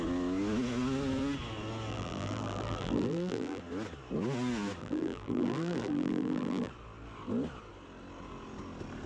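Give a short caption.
Dirt bike engine revving up and rolling off over and over as it is ridden along a trail.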